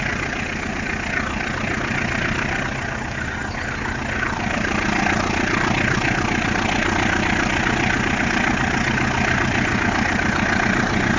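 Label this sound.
diesel locomotive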